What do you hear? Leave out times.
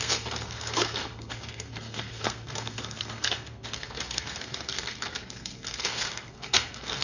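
Plastic wrapper of a refrigerated cookie dough package crinkling and crackling as it is pulled open and handled, a dense run of irregular crackles with a few louder ones.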